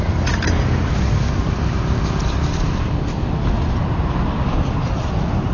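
Wind buffeting the microphone, a loud steady low rumble, with a few faint light clicks and knocks from cleaver and tongs at a wooden chopping board.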